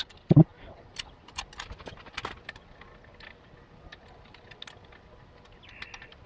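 Light metallic clicks and taps of steel bolts being handled and threaded in by hand on a Subaru 2.5L single-cam cylinder head's rocker assembly, with two louder knocks near the start. The clicks come thickly for about three seconds, then only now and then.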